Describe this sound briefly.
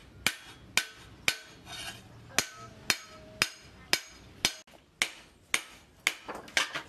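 Hand hammer striking a steel axe head, cut from a tractor plough disc, on an anvil.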